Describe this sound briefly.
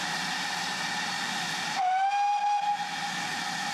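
Steam locomotive 9351, a GWR-type 2-6-0 tender engine, standing with steam hissing steadily.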